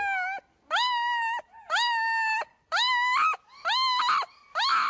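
A small puppy crying in high, whining yelps, six in a row about one a second, each rising quickly and then holding steady.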